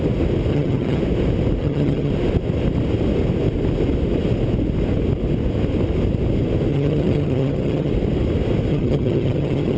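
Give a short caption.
Motorcycle engine running steadily on the move, mixed with wind noise on the onboard microphone.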